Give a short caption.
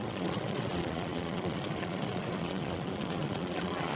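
Storm wind rushing over the microphone in a loud, steady roar.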